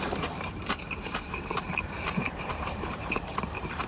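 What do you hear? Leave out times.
Close-miked chewing of a bite of crispy panko-breaded fish sandwich: soft crunches and small wet mouth clicks.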